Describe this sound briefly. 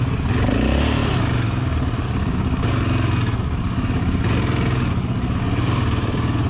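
Yamaha Raptor 700 quad's single-cylinder four-stroke engine running, heard on board, its pitch rising and falling as the throttle is opened and closed over the rough trail.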